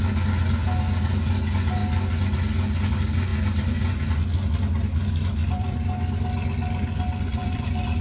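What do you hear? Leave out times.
C5 Corvette race car's V8 running steadily at low revs.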